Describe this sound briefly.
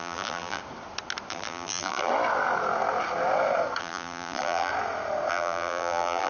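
Skateboard wheels rolling on concrete, the rolling noise swelling and fading as the rider moves through the park.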